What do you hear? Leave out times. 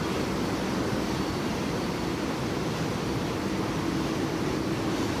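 Eurotunnel shuttle train running through the Channel Tunnel, heard from inside a wagon: a loud, steady rumble and rush with a low hum.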